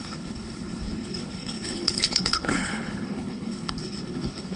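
A broken piece of piston ring scraping and clicking in a piston's ring groove, working out carbon that the soak has softened; a quick run of sharp clicks comes about two seconds in, then a short scratchy patch, with single clicks later.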